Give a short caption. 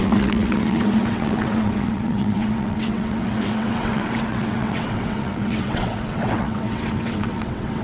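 A motorboat engine droning steadily at one pitch, with wind on the microphone and a few small handling knocks.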